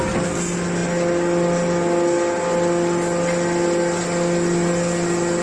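Hydraulic metal baler's power unit running, its motor and hydraulic pump giving a steady hum. A short knock sounds just after the start.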